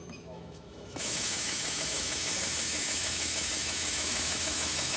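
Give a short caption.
Roll cutter machine running its circular blade on a roll of bitumen roofing membrane.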